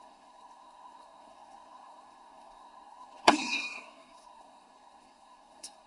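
A thrown steel knife strikes the wooden target board with a sharp clang, the blade ringing briefly after the hit. A small click follows about two seconds later.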